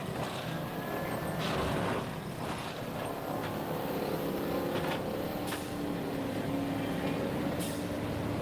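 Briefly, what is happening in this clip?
Plasser & Theurer heavy track maintenance machine working.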